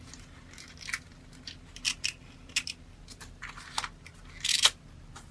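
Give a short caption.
Thin interleaving paper of a gold leaf book being leafed through and handled by gloved hands: a string of faint, short paper rustles and crinkles.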